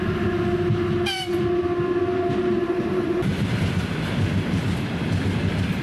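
A train's horn sounds a steady held tone for about three and a half seconds, with a short falling sweep a little over a second in. Then the horn stops and the train runs on the rails with a rumble and the clatter of its wheels.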